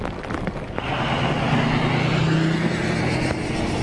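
Rain falling for about a second, then a pickup truck driving through shallow floodwater on a road: the engine runs steadily while the tyres throw up a continuous hissing spray.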